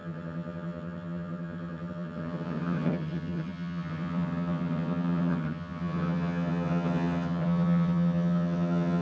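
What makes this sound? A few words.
motorcycle engine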